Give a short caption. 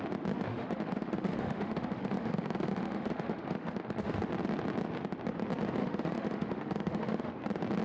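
Aerial fireworks bursting in a dense, unbroken barrage.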